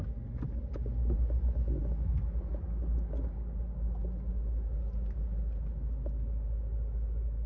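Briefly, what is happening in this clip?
Bentley Continental GTC's twin-turbo W12 idling with a steady low rumble while the power convertible top folds down, with occasional clicks from the top mechanism.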